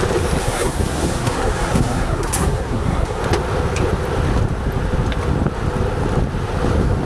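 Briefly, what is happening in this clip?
Wind buffeting the microphone: a steady low rumble with a constant hum underneath, as when recording on the move.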